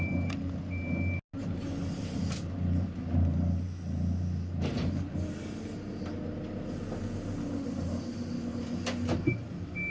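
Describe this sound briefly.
Hidromek HMK 102S backhoe loader's diesel engine running steadily.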